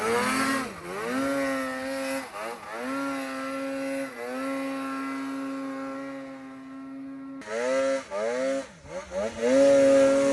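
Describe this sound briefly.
Snowmobile engine revving hard in deep powder snow, the throttle repeatedly eased and opened so that the pitch dips and climbs back again and again.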